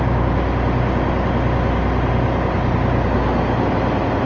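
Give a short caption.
Steady din of a ship's engine-room machinery: a constant low hum under a broad hiss.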